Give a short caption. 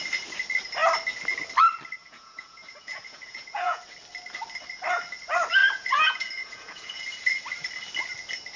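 A pack of beagles baying and yelping on a rabbit's scent, many short, overlapping calls.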